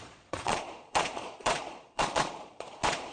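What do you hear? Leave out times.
Open-division 9mm Major race pistol firing a stage string: sharp shots, mostly in quick pairs, in bursts separated by short pauses.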